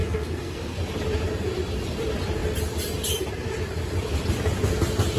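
Freight train of tank cars rolling past at close range: a steady rumble and clatter of steel wheels on the rails, with a brief high wheel squeal about two and a half seconds in.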